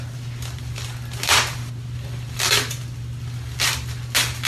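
Scissors snipping through plastic wrap at the roll: about five short, sharp cuts, the loudest about one and a half seconds in, over a steady low hum.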